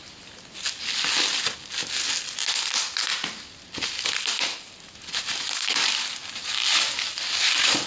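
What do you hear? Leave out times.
Plastic bubble wrap crinkling and crackling as it is handled and pulled off a boxed item.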